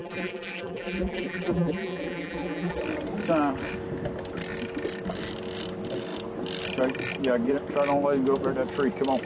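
Spinning fishing reel being worked while a fish is played toward the landing net, its gears and clicker ratcheting in short runs. A steady low hum runs underneath.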